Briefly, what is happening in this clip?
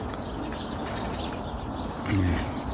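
Sparrows chirping faintly.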